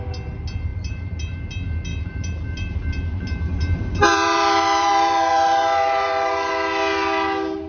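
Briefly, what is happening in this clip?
Diesel locomotive horn, a multi-tone chime, sounding the grade-crossing signal: long, long, short, long. Railroad-crossing signal bells ring steadily throughout, over the low rumble of the approaching locomotives.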